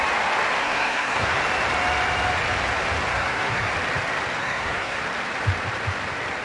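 Large arena audience applauding, a dense, steady roar of clapping that fades out near the end.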